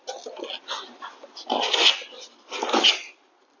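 Cardboard packing cushion being pulled up out of a cardboard shipping box, scraping and rubbing against the box walls in a series of noisy bursts, loudest about two and three seconds in.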